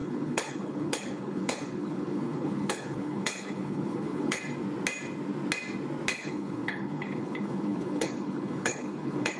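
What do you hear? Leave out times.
Hand hammer striking a red-hot 1095 carbon steel bar on a steel anvil, forging it into a knife blade.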